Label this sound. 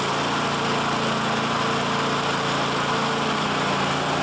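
lawn mower engine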